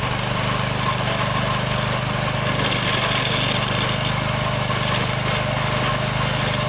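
Janick 1500 dog-fence trencher running steadily under load, its engine and digging blade cutting a trench 5.5 inches deep to bury wire in hard-packed dirt.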